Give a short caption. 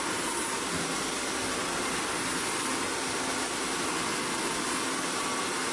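Handheld hair dryer running steadily, blowing hot air onto hair being styled with a round brush; the rush of air swells and dips slightly as the dryer is moved around.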